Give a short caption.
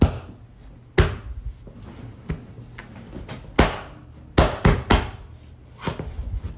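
A string of sharp slaps and thumps, some single and some in quick runs of three or four.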